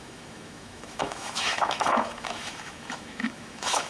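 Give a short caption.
Paper rustling and pages turning as a printed booklet and a folded sheet of thin paper are handled and leafed through, in irregular bursts with a few soft knocks.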